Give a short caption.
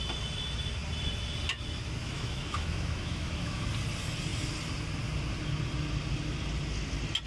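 Steady rumble of street traffic, with a couple of sharp clinks of a spoon against steel serving pots.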